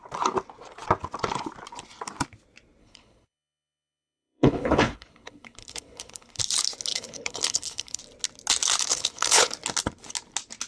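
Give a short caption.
Foil and plastic wrappers of trading-card packs crinkling and tearing as the packs are ripped open, in several bouts.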